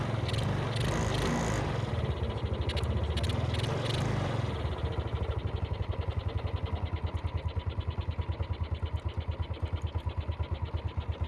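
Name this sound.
scooter engine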